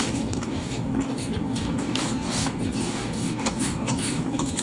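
A puppy licking food off a lick mat: faint, quick, irregular licking and smacking sounds.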